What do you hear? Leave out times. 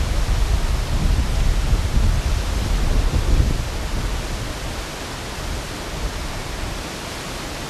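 Water pouring over the low spillway of Stroudwater Falls onto rocks.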